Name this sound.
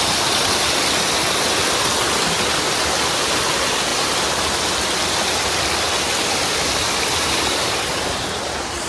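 rushing water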